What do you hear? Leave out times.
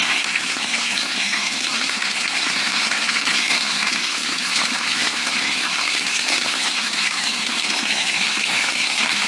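Small, shallow woodland stream trickling steadily over stones and roots, with faint scattered splashes.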